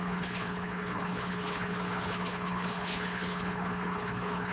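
Steady low hum with a few faint ticks.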